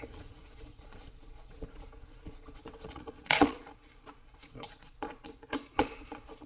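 Security Torx screwdriver turning screws out of a coffee machine's plastic base: light scraping and ticking as the driver turns, with a few sharper clicks as the tip seats in a screw head, the loudest about three and a half seconds in.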